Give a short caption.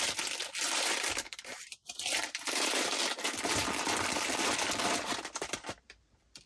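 A clear plastic bag crinkling as it is untied, opened by hand and rummaged to take out a macaron.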